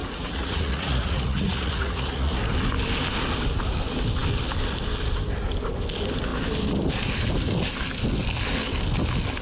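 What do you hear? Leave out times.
Mountain bike rolling fast over a dirt and gravel trail: a steady rush of tyre noise and frame rattle, with wind buffeting the GoPro's microphone.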